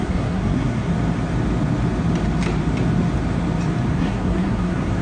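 Steady mechanical hum and air rush of commercial kitchen equipment, with a few faint light clicks from about two seconds in as a metal ladle is worked in a pan of melted chocolate.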